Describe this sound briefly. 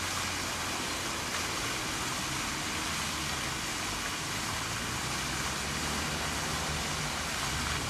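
Park fountain with several vertical water jets falling back into its pool: a steady rush and splash of water.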